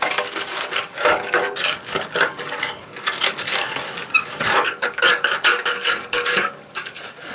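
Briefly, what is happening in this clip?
DeWalt angle grinder with a cut-off disc cutting through rusted sheet steel, its motor whine dipping in pitch as the disc bites.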